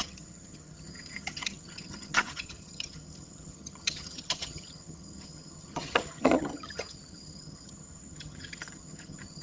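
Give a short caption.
Small fish scaler on the back of a knife scraping scales off a fish in short, irregular strokes.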